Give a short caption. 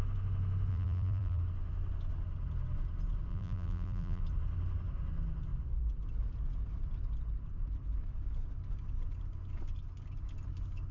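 Ford F-250 Super Duty pickup with a Power Stroke V8 turbo-diesel, heard from inside the cab while driving.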